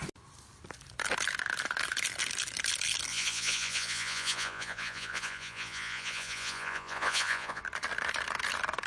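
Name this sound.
robot vacuum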